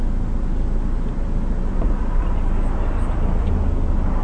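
A steady low rumble inside a stationary car's cabin, with road traffic passing on the street and swelling slightly midway.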